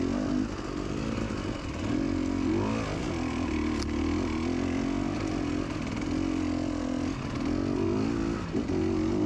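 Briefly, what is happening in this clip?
Motorcycle engine running under way, its pitch repeatedly rising and falling with the throttle, over a steady rushing noise.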